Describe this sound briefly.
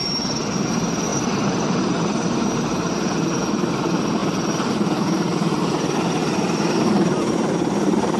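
Sikorsky S-64 Skycrane helicopter hovering low, its rotor beating under a steady high turbine whine as it lowers its snorkel hose to draw water.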